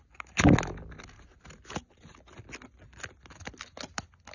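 A sheet of colored origami paper being folded and pressed into creases by hand: crinkling and crackling in short, irregular bursts, with one louder rustle about half a second in.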